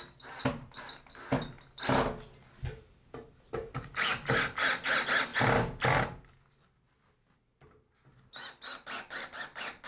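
Cordless drill-driver tightening the screws of a stainless steel grab bar's flange into wall anchors, with a few short runs of the motor and then two stretches of rapid pulsing, about four or five a second, with a pause between them.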